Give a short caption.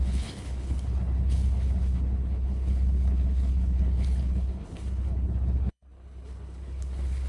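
Boat engine running steadily with a deep, even hum.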